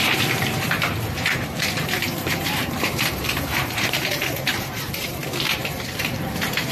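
A steady stream of water from the end of a garden hose splashing onto a concrete floor, coming out at full pressure.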